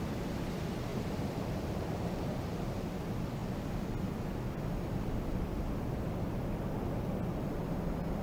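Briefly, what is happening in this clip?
Wind blowing steadily, a dense low rumbling noise.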